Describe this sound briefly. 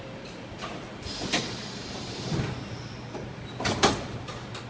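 Sliding doors of an SMRT C751B train and the platform screen doors closing, with several knocks as they shut.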